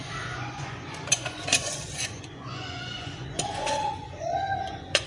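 Scattered clinks and knocks of kitchen dishes and utensils, with sharp ones about a second in, around one and a half seconds in, and one near the end, over a low steady hum.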